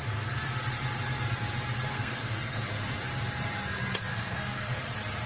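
A steady machine hum with a low drone, and a single sharp click about four seconds in.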